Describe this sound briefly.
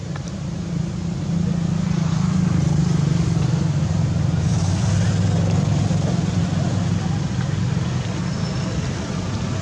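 Steady low background rumble.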